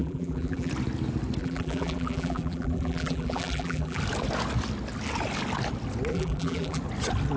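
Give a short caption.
A fishing boat's engine running steadily with a low hum, with scattered knocks and rustles as the net is handled.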